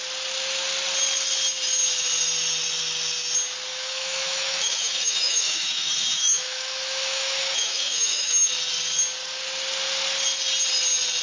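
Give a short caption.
Electric grinder sharpening a steel garden tool: the motor hums steadily while the abrasive grinds against the metal with a dense rasping hiss.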